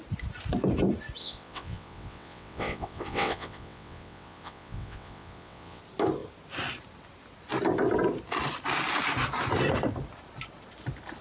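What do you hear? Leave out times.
Scattered knocks, clicks and scrapes as a spirit level is set against freshly laid bricks and the bricks are handled.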